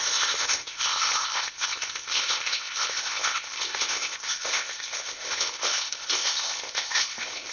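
Thin plastic wrapping crinkling in the hands as it is pulled off a small part, a continuous run of small crackles.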